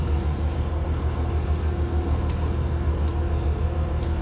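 International Harvester 1466 tractor's six-cylinder turbo diesel running steadily, heard from inside the cab: a deep, even throb with a steady hum above it.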